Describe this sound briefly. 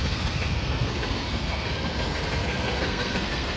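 Freight cars rolling past close by, a covered hopper and boxcars, with a steady rumble of steel wheels on rail and the clickety-clack of wheels crossing rail joints.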